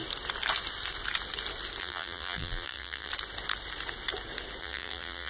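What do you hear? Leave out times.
Goose eggs sizzling as they scramble in a hot cast iron pan over a rocket stove, a steady hiss with frequent sharp pops and crackles.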